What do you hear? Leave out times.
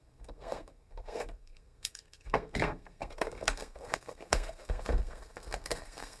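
Wrapping being torn off a box of baseball card packs and the foil packs crinkling as they are handled.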